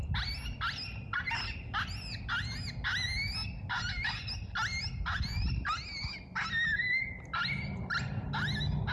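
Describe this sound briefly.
Coyotes yipping and howling.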